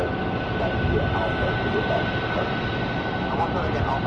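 Boeing 737 MAX 8's CFM LEAP-1B turbofan engines running at taxi power: a steady jet rush with one constant high whine, with voices faintly over it.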